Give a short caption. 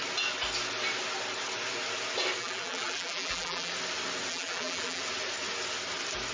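Wok of water with chicken drumsticks heating toward the boil on an induction cooktop: a steady hiss from the water.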